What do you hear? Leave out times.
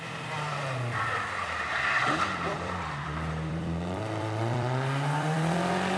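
Rally cars driven hard on a slippery stage, their engines revving up and dropping back over and over through gear changes as each car passes.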